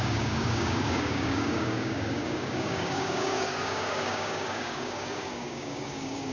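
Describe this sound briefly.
A field of dirt-track race cars running laps around the oval, heard from the grandstand as a steady mix of engines.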